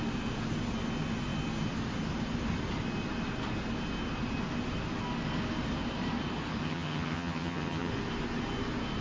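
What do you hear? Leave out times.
Steady drone of the machinery of an automatic wood-door spray-coating line, with conveyor belts and extraction fans running.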